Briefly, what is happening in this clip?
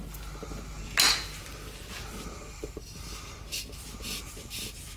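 Sharp metallic clinks and knocks as a vase is freed from a woodturning lathe's chuck.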